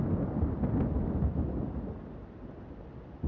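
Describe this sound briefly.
Thunderstorm.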